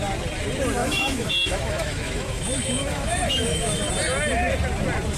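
Crowd of people talking over one another, with two short loud toots of a vehicle horn about a second in, followed by a thin high tone lasting a couple of seconds.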